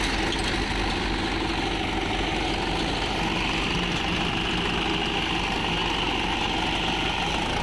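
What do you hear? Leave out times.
Swaraj 843 XM tractor's three-cylinder diesel engine running under load while the tractor is stuck in loose sand with its trolley.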